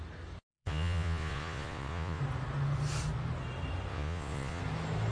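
Low, steady rumble of background noise picked up by a phone microphone. It cuts out completely for a moment just under half a second in, then resumes, with a short hiss about two and a half seconds in.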